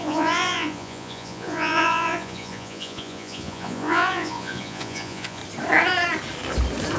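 Long-haired domestic cat meowing four times, a few seconds apart; each meow lasts about half a second and rises then falls in pitch.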